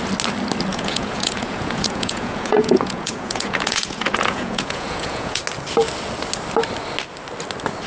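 Wood fire crackling and popping in an irregular series of sharp snaps, mixed with a few clinks of a plate, knife and skillet being handled. The loudest snaps fall a little under three seconds in and about four seconds in.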